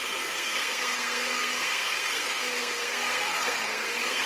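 Countertop blender running steadily, puréeing watermelon chunks into a slushy.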